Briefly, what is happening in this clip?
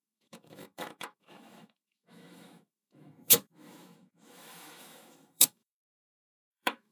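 Small magnetic balls clicking and snapping together by hand, in quick clusters of sharp clicks as strips and walls of them are laid and joined.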